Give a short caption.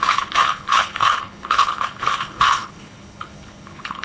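A plastic 3x3 Rubik's cube being turned by hand: runs of quick clicks and clacks as its layers rotate, broken by short pauses between sequences of moves.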